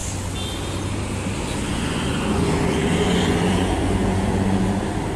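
Intercity coach's diesel engine running as it drives past, with road traffic behind it; the engine hum grows louder from about one and a half seconds in and eases off near the end.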